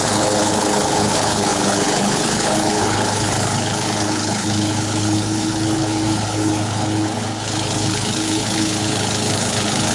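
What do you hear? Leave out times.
Honda HR194 walk-behind mower's engine running steadily as the mower is pushed through grass.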